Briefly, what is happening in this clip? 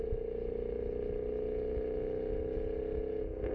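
Jaguar F-Type R's supercharged 5.0-litre V8 exhaust idling steadily.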